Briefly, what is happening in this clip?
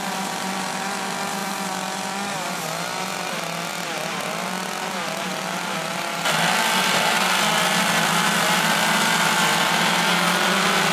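Several chainsaws fitted with carving bars running at once, their engines revving up and down as they cut into wood.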